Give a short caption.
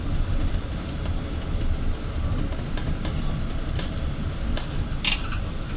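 Steady low rumble of engine and tyre noise heard from inside a moving road vehicle, with scattered light clicks and rattles.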